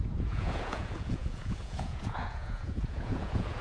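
Wind buffeting the camera's microphone: an uneven low rumble with flickering gusts.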